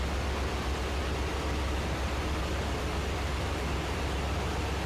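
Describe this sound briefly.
Loud, steady din of a ship's engine room: diesel engines and machinery running, with a strong low hum and a hissing rush over it that stays unchanged throughout.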